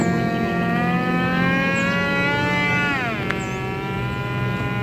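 Buzzing whine of a foam RC plane's motor and propeller in flight. Its pitch rises slowly, drops about three seconds in, then holds steady.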